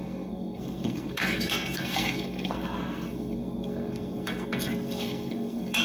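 A metal spoon clinking and scraping against stainless-steel bowls as cornflour is scooped out and added to a bowl of chicken pieces, with a few sharp clinks about one and a half seconds in and one near the end. A steady low hum runs underneath.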